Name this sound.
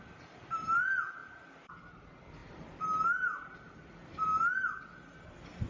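whistle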